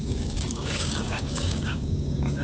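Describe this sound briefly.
Two Siberian huskies, an adult and a puppy, play-wrestling on gravel: scattered short crunches and clicks from their paws scuffling in the gravel.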